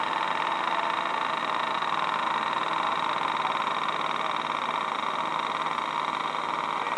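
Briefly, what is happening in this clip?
Steady whooshing hiss of a Freewing F-18C's 90 mm electric ducted fan in flight, holding an even level.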